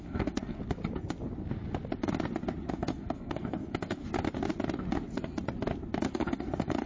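Fireworks display: a dense, rapid barrage of aerial shell bursts and crackle, bangs following each other several times a second over a low rumble.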